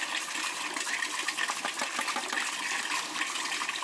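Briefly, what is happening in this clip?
Water splashing and running steadily inside an aerobic septic treatment station, where the compressor-driven air-lift draws water up, aerates it and sprays it over the bio-media.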